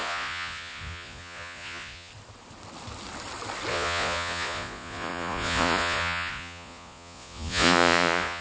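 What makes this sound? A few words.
waves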